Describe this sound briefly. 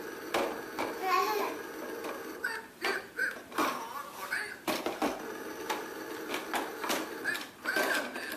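Plastic toy push lawn mower rattling and clicking as it is rolled along.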